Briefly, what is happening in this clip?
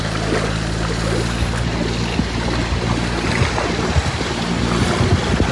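Steady low drone of a motorboat engine offshore over the wash of small surf.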